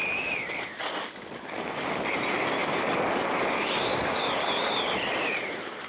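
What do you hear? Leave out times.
Skis scraping and carving on hard-packed piste snow.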